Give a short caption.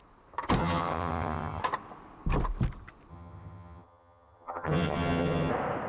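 Ramset powder-actuated nail gun firing a green .22 blank to drive a nail into soft body armor.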